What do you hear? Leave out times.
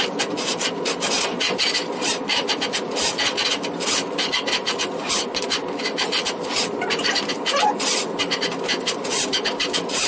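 Rental drum-type sewer snake machine with an 18-inch drum running, its steel cable being pulled back out of the sewer line. The cable makes a dense, rapid clatter of clicks and scraping over the machine's steady motor hum.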